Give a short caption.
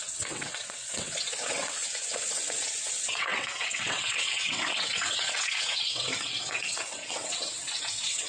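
Small red onions (shallots) frying in hot oil in a steel wok.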